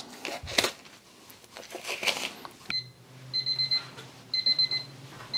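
Kitchen timer going off: clusters of rapid high-pitched beeps about once a second, starting about halfway through. It signals that the set roasting time is up.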